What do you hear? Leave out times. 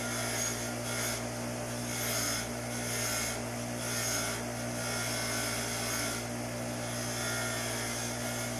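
Bench grinder running with a steel wire wheel: a steady motor hum under a scratchy rasp that swells and fades as a small steel part is held against the side of the spinning wheel to clean it.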